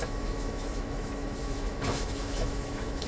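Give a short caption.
Screwdriver working a screw in the plastic back of an LCD monitor.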